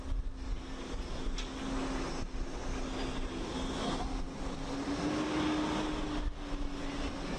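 Mobile crane's engine running as it hoists a steel skip, a steady hum that rises a little in pitch about halfway through and settles back, over a heavy low rumble.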